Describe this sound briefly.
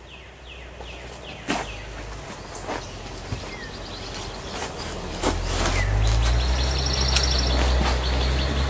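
Outdoor insect ambience fading in: a steady high-pitched insect drone.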